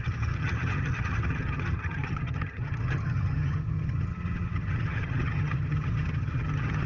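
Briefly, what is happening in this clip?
Electric motor and propeller of an RC trainer plane running on the ground, the pitch rising and falling as the throttle is worked.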